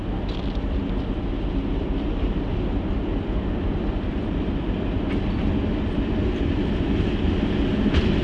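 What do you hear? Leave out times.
Ex-ČD class 478 'Goggle' diesel locomotive 468 001 idling steadily close by, a loud, even engine note.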